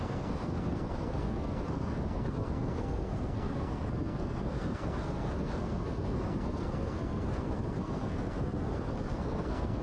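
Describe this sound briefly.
Steady wind and road noise from a vehicle driving at highway speed, with wind buffeting the microphone.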